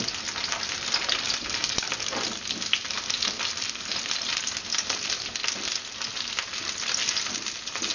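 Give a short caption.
Cubes of atsuage (thick deep-fried tofu) sizzling steadily in hot oil in a frying pan.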